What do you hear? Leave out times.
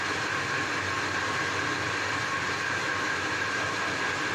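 Steady machine drone: an even rushing noise with a few held tones in it, unchanging in level.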